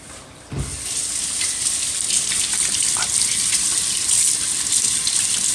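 Kitchen water tap turned on a little under a second in, then water running steadily into the sink.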